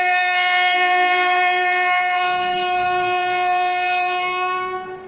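WAP-1 electric locomotive's horn sounding one long steady blast that cuts off shortly before the end, over the faint rumble of coaches rolling past.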